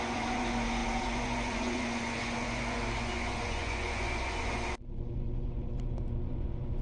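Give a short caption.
Steady low rumble of a vehicle under way.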